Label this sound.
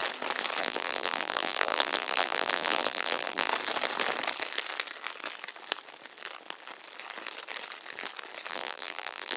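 rain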